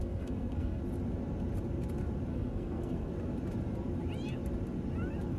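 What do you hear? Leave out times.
Airliner cabin noise while taxiing: a steady low rumble from the engines and airframe, heard from a window seat.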